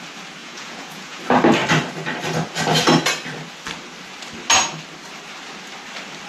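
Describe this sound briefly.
A series of scattered knocks and clatters of steel pieces being handled at a bench.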